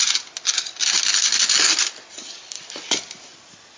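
A cat wand toy being handled and moved over a looped carpet: two short spells of quick scratchy rattling, then a single click about three seconds in.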